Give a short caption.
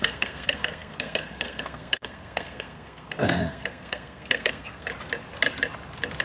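Mechanical hoof clopper on a pedalled horse bike, clacking fast and unevenly like hoofbeats as the bike rolls.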